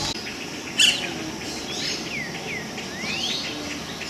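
Birds calling outdoors: a sharp chirp about a second in, then a few short whistles that sweep down in pitch and one that sweeps up.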